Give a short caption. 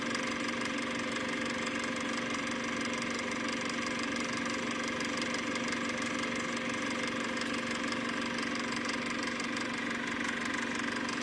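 A machine running steadily: a constant, unchanging mechanical hum with fixed pitches and no rise or fall.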